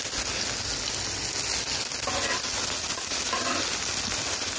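Beef chuck steaks and vegetables sizzling faintly on a flat-top griddle, with a few light clicks of metal tongs handling onion rings.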